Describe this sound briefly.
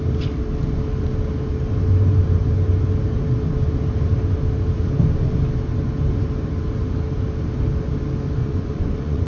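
Class 450 Desiro electric multiple unit heard from inside the passenger saloon while running.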